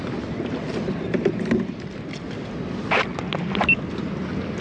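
Steady wind and water noise around a kayak, with a few sharp clicks and knocks from gear being handled, the loudest about one and a half seconds in.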